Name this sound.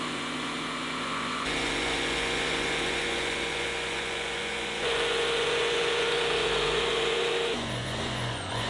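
jigsaw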